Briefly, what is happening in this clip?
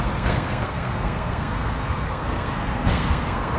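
Steady city traffic noise.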